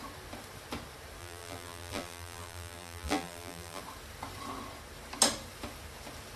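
Spatula tapping and scraping against a nonstick frying pan while stirring grated apple that has cooked down dry: five sharp, irregular knocks, the loudest near the end, over a faint steady background.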